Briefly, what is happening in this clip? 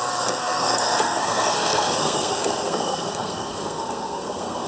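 Model train rolling past close by: a steady whirring rattle of its wheels on the track, with scattered small clicks.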